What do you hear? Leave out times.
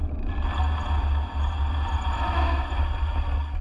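Mountain bike riding fast down a dirt trail, heard through a GoPro: steady wind rumble on the microphone with the rattle and knocks of the bike over rough ground.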